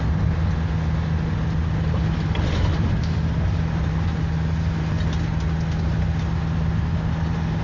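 Car engine and road noise heard from inside the cabin while driving at steady speed: a steady low hum with a few faint ticks.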